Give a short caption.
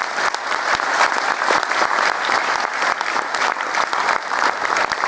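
Audience applauding, a dense patter of many hands clapping, with one person's claps close by standing out sharply.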